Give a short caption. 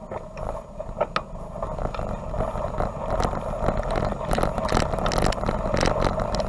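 Bicycle riding over a thin layer of snow heard from a bike-mounted camera: steady rolling noise from the tyres and wind.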